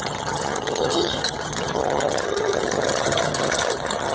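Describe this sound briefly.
Small tricycle's wheels rolling over rough, cracked asphalt: a steady gritty rumble with scattered clicks and knocks as the wheels go over bumps and cracks.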